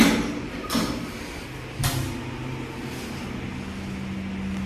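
Sliding doors closing with three sharp clunks in the first two seconds, followed by a steady low mechanical hum.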